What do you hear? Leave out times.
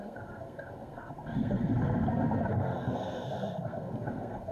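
Scuba diver breathing through a regulator underwater: about five breaths, each ending in a surge of bubbling exhaust, with a short regulator hiss between them. A steady faint hum runs underneath.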